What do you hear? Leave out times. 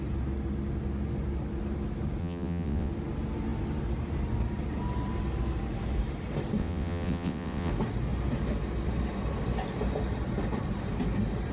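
Steady low running rumble of a moving vehicle.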